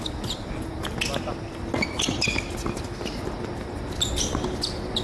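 Tennis balls being struck and bouncing on a hard court: a few separate sharp knocks, the loudest about one and a half seconds in and another near the end, with a few short high squeaks in between.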